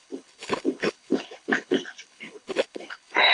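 Dry-erase marker writing on a whiteboard: a string of short stroke and squeak sounds, about eight of them, the longest and loudest a little after two and a half seconds in.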